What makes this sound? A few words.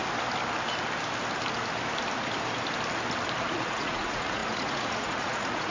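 rain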